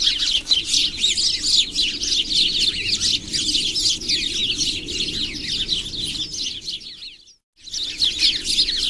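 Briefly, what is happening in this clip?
A chorus of many small songbirds chirping and twittering rapidly.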